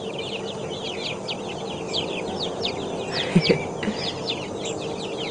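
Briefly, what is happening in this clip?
Silkie chicks peeping: many short, high, falling peeps overlapping continuously.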